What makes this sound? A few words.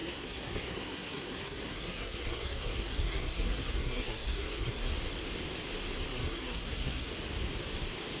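waterfall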